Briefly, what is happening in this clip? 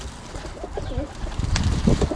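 Feral pigeons fighting.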